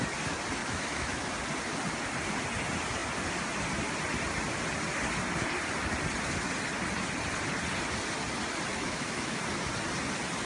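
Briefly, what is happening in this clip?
Muddy floodwater of a wadi in spate rushing past in a steady, unbroken torrent.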